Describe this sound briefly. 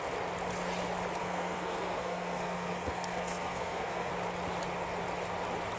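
Steady rush of a river running over a stony bed, with a steady low hum underneath and faint scattered small clicks.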